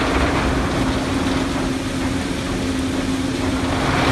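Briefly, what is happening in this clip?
Automatic car wash heard from inside the car.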